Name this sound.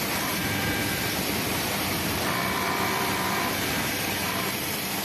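sewing machine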